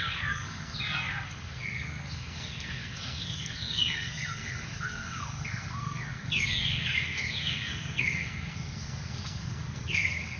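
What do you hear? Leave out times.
Birds chirping: many short calls, each sliding down in pitch, coming in quick overlapping runs, over a faint low steady background rumble.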